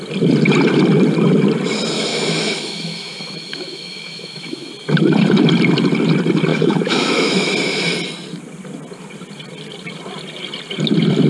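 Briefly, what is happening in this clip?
Scuba diver breathing through a regulator underwater.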